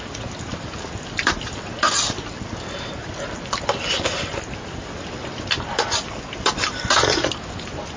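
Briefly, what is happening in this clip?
Steel spoons clinking and scraping against a steel bowl and plate as two people eat, in irregular light clicks.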